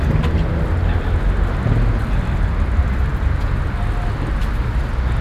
"Friday's soundbike on the banks of the Po River in the days of COVID19" Soundbike"
Chapter LXXXIV of Ascolto il tuo cuore, città. I listen to your heart, city
Friday, May 22th 2020. Biking on tha bank of Po Rivver, Valentinopark, seventy three days after (but day twenty of Phase II and day six of Phase IIB) of emergency disposition due to the epidemic of COVID19.
Start at 4:07 p.m. end at 5:02 p.m. duration of recording 55’36”
The entire path is associated with a synchronized GPS track recorded in the (kmz, kml, gpx) files downloadable here: